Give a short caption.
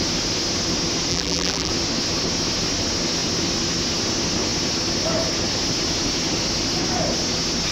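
Loud, steady machine noise from pipeline welding equipment: a high hiss over a low, even hum.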